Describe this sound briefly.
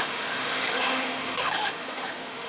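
Chicken pieces frying with garlic and onion in a hot pot, just splashed with fish sauce, with a steady sizzle. A utensil stirs them, making irregular scrapes and clinks against the pot.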